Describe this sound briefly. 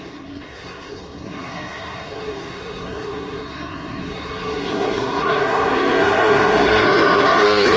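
Car doing a burnout: the engine is held at high revs with the rear tyres spinning on the bitumen.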